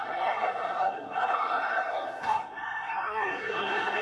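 A crowd of men chanting a Shia mourning chant together in long held notes, with a loud slap of many hands striking chests in unison about halfway through.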